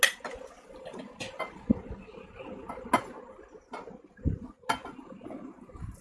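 Eating by hand close to the microphone: fingers mixing rice and curry on a plate and scraping a glass bowl, with a few sharp clicks of fingers on the dishes and low, dull mouth and handling sounds between them.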